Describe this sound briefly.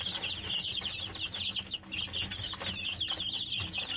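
A flock of young chicks peeping all together: many short, overlapping, downward-sliding chirps with no break. A faint steady low hum runs underneath.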